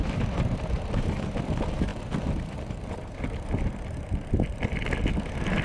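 Knobby mountain-bike tyres rolling over sand and gravel, a steady rumble full of small clicks and rattles from the bike, with wind on the camera microphone.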